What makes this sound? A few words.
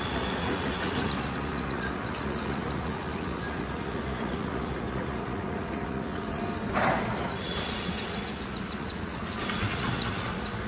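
construction site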